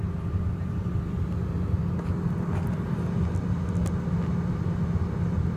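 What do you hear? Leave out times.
Steady drone of a Boeing airliner's passenger cabin: engine and air-system noise, heavy in the low end with a faint steady hum above it.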